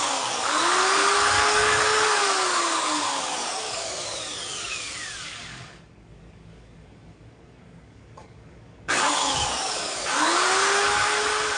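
Corded electric hand drill boring holes through a hockey skate's plastic toecap, in two bursts. The motor whine climbs as it spins up and sinks as it winds down. The first burst fades out about five and a half seconds in, and the second starts about nine and a half seconds in.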